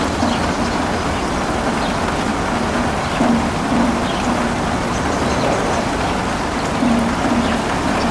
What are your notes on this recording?
Heavy rainfall all over the day in Pirovac, raindrops dripping on the roof and against the windows